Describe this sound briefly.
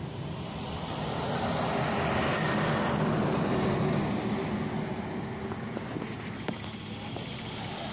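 A steady, high-pitched insect drone.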